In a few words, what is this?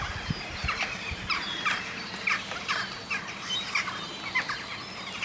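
bird flock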